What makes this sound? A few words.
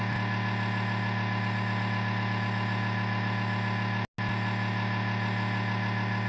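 hot air station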